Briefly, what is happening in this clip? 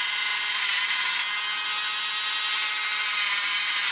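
Light metal clicks in a quick run, a single knock and a short burst of scraping as the metal parts of a Stanley No. 113 compass plane are handled.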